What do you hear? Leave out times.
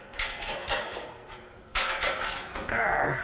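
Short socket ratchets tightening the steel workbench's frame bolts.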